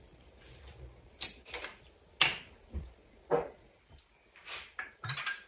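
A glass soy sauce bottle and a small shot glass being handled on a kitchen counter: a scattered series of sharp clinks and knocks as they are picked up, set down and opened for pouring.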